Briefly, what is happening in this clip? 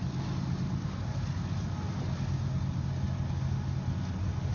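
Diesel locomotives of a BNSF double-stack freight train passing close by, their engines running with a steady low drone.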